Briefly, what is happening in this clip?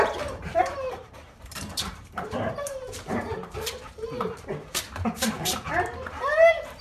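Dog moaning and whining in repeated rising-and-falling calls, with a few short sharp yelps among them.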